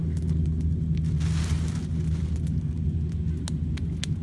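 Small wood fire of sticks crackling, with scattered sharp pops, over a steady low hum. A brief rustling swell comes about one and a half seconds in.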